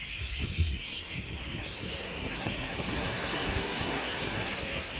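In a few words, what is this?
ocean waves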